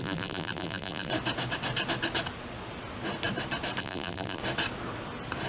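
Small hand file rasping back and forth in quick, rhythmic strokes on the plastic body of a model pickup, cutting down a molded-on side trim strip. The filing comes in two runs with a short pause about two and a half seconds in, then stops near five seconds.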